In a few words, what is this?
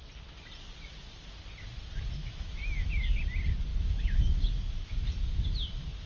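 wind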